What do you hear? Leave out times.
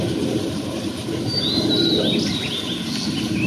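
Male blue-and-white flycatcher singing.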